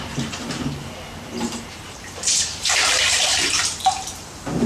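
Water wrung out of a dishcloth splashing into the toilet pan: a short splash about two and a half seconds in, then a longer one of about a second, as the cistern is sponged dry.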